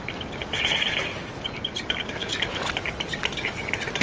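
Book pages being turned quickly by hand: a run of soft paper flicks and rustles, with a louder rustle about a second in.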